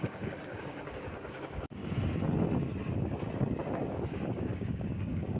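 Wind buffeting the microphone with motorcycle running and road noise while riding. The sound cuts out for an instant about one and a half seconds in.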